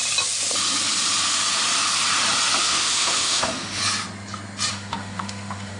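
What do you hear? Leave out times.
Diced bacon and onion sizzling in oil in a stainless steel pot while being stirred with a wooden spoon, with small scrapes and knocks of the spoon.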